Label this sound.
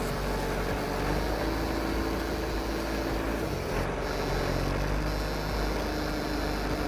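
tractor engine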